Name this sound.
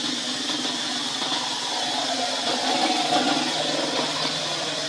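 ambient noise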